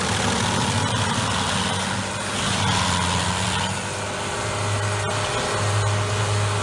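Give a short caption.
Stump grinder's engine running hard while its spinning cutter wheel grinds into a fir stump.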